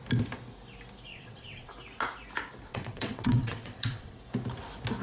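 Soldering station cables and plug being handled and pushed into place: a scattered series of sharp clicks and knocks, about eight in all. A few short, faint, high chirps come in a quick run early on.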